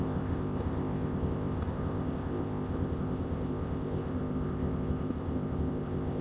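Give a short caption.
Steady engine and airflow drone inside the cabin of a turboprop airliner in level flight, with a constant low hum and no change in pitch.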